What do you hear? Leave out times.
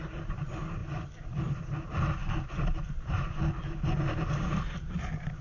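Rumbling handling noise from a handheld camera carried by someone walking, with uneven swells and a few sharp knocks, over a faint steady hum.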